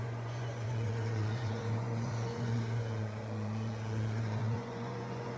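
Kirby G5 upright vacuum cleaner running on carpet: a steady motor hum with rushing air. Near the end it is switched off and the motor's pitch falls as it winds down.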